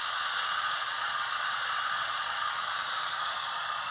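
Hornby A4 'Sparrowhawk' OO gauge model's DCC sound decoder playing a steady steam hiss, the simmering sound of a standing steam locomotive.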